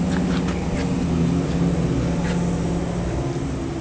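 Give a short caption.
A car engine idling with a steady low hum. A few light clicks sound over it.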